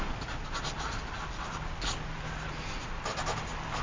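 A pen writing on paper, faint light scratching strokes at near-silent level.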